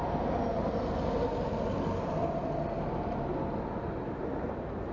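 City bus driving past close by: engine and tyre noise with a faint whining tone that fades as it moves off.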